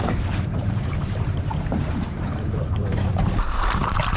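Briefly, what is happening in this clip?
Small motorboat on open sea: a steady low engine rumble with wind and water noise.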